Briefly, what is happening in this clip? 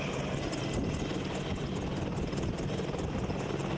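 AH-64 Apache attack helicopter running, its main rotor and twin turbine engines giving a steady drone.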